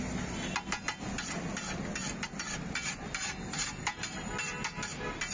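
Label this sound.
spatula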